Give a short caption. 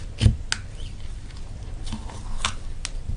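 Soft slime squeezed inside a clear plastic container and forced out of its open end, giving irregular sharp clicks and pops of trapped air.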